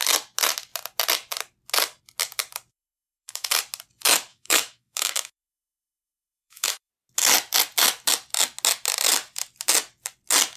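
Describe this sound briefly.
Hook-and-loop (Velcro) strap being ripped off a wide Velcro strap: bursts of short crackling tears, several in quick succession, with silent pauses between the bursts.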